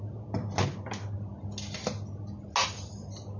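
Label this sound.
kitchen utensils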